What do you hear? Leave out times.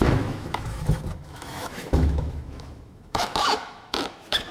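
Cardboard carton and foam packing scraping and rubbing as a large foam-packed printer part is worked out of the box.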